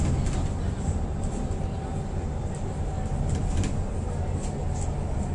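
Steady low rumble of a moving road vehicle heard from inside the cabin, with a few light clicks and rattles.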